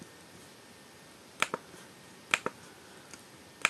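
Computer mouse button clicked three times, about a second apart; each click is a quick pair of sharp ticks as the button is pressed and released.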